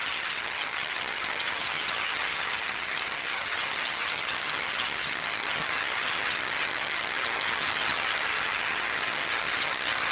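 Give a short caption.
Crowd applauding.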